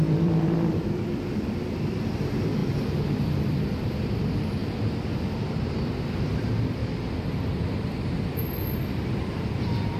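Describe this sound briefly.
Dense road traffic at a busy city intersection: a steady rumble of car, bus and motorbike engines.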